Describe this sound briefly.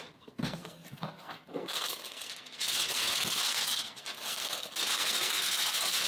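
Aluminium foil crinkling and crackling as a sheet is handled, smoothed flat and folded.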